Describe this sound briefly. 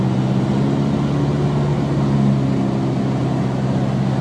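Cabin noise of a Cessna 150 in flight: the four-cylinder Continental O-200 engine and propeller running steadily with airflow noise.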